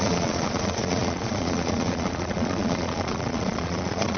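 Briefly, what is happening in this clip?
Piper Cherokee Arrow's engine and propeller noise heard inside the cabin as the light aircraft rolls along the runway: a steady rushing hiss with no clear beat.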